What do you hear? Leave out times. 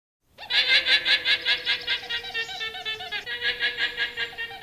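Guanaco calling.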